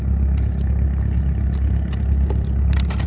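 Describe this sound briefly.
A steady low engine drone, like an idling boat motor, with a few faint clicks from handling the fishing reel and tackle.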